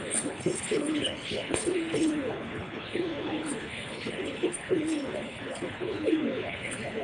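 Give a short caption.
Male highflyer pigeons cooing.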